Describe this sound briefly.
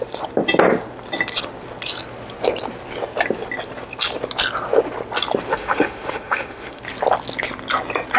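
Close-miked chewing and mouth sounds of beef kare-kare and rice eaten by hand.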